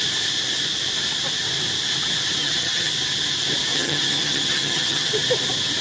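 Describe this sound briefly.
Steady, high-pitched drone of an insect chorus.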